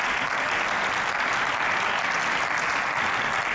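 Parliamentarians applauding in a plenary chamber: steady many-handed clapping that thins slightly near the end.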